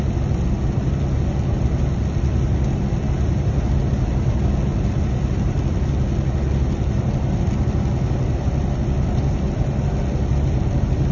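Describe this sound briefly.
Steady low engine drone and road noise inside a vehicle's cab while it drives along a wet highway.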